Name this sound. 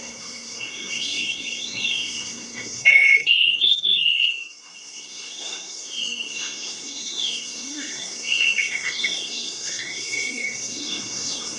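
thrush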